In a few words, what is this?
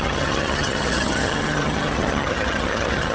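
engine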